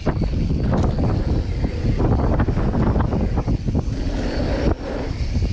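Mountain bike rolling fast over a packed-dirt jump line: heavy wind buffeting on the handlebar camera's microphone over rumbling tyres, with frequent clacks and rattles from the bike over the bumps.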